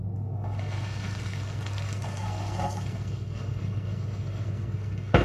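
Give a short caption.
A kadayıf pastry slid from a flat lid back into a hot frying pan.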